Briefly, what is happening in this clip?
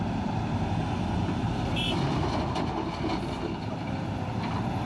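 Heavy diesel machinery of a Hidromek 500LC excavator loading a ten-wheel dump truck: engines running steadily under load.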